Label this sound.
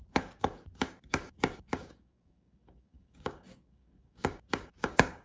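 knife chopping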